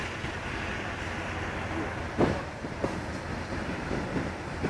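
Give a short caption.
Tatra 813 eight-wheel truck's diesel engine running steadily as the truck crawls over rough ground, with a few sharp knocks on top.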